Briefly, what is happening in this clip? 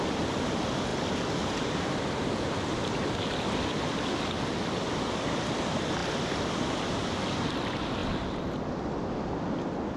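Whitewater river rapids rushing and churning around a kayak, with wind buffeting the microphone.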